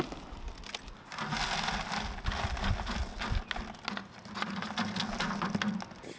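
A trowel scraping and scooping lumpy, partly hardened Portland cement in a plastic tub and tipping it onto a wire-rack screen, a gritty scraping with many small knocks as chunks land on the wire.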